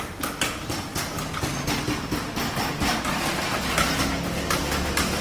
Sound effects > Other mechanisms, engines, machines
Road sweeper’s rattling cart
A road sweeper or ‘barrendero’ pushes his cart along a road in Oaxaca, Mexico, making a rhythmic rattle over cobblestones as it goes. Recoded in Oaxaca, Mexico, on a hand-held Zoom H2 in July 2023.
city, field-recording, Mexico, people, street